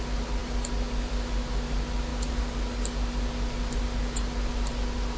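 A handful of faint computer mouse clicks, spaced irregularly, over a steady low hum and hiss.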